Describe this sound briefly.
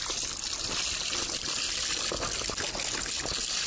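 Water pouring and trickling.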